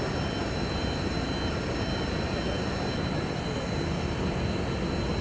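Jet aircraft turbine running steadily: an even rushing noise with a fixed high-pitched whine over it.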